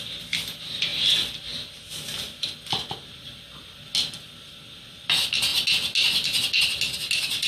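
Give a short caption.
Spatula scraping and knocking against a stainless steel mixing bowl while crumbly pastry dough is stirred, in scattered irregular clicks and scrapes.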